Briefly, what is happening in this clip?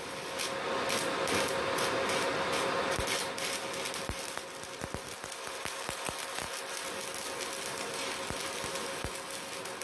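Stick (MMA) arc welding with a MultiPro MMA 120 G-KRK inverter welder.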